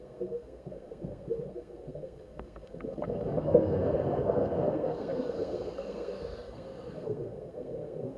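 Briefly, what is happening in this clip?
Scuba diver breathing through a regulator underwater.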